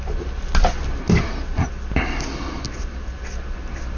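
Handling noises from working on a hair straightener's mains cable: a few sharp clicks and knocks as the flex and small hand tools are handled and set down on a rubber mat, the loudest knock about one and a half seconds in, followed by light ticks.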